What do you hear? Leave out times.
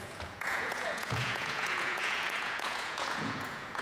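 Table tennis rallies: the ball clicking off the bats and the table in quick alternating strokes, in a large sports hall.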